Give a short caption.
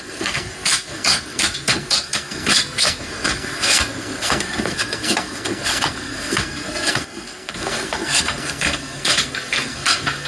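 Hard plastic clicking, knocking and scraping as 3D-printed spool trays and tabs are slid onto a wall-mounted rail frame and snapped into place.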